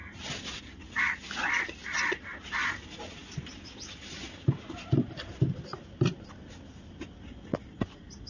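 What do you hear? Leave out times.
Kitten mewing in a few short high calls, among scattered light knocks and taps.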